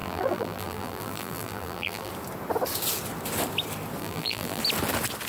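Chicken clucking twice, with several short high chirps in between, over a steady low rumble.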